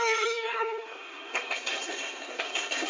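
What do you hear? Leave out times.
Indian Railways electric locomotive sounding its horn in two long blasts as it approaches.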